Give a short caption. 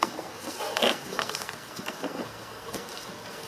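Gloved hands working a fuel hose and plastic parts in a car's engine bay: irregular light clicks, scrapes and rustles.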